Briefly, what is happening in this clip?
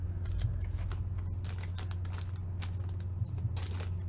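Hockey trading cards being handled and sorted by hand: irregular light clicks and brief slides of card stock, over a steady low hum.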